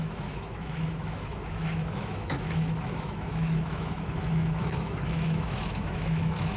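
Stanko 7A420 vertical slotting machine running with its rotary table turning under power feed: a steady mechanical hum with a low note that swells and fades, and two light clicks partway through.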